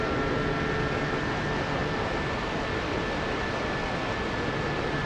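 Steady hiss of atmospheric static (QRN) from a shortwave receiver tuned to the 11-metre CB band at 27.028 MHz, with a faint steady whistle running under it between CB transmissions.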